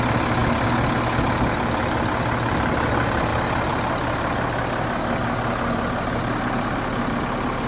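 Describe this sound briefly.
International DT466E inline-six diesel in a 1998 International 4900 truck, idling steadily.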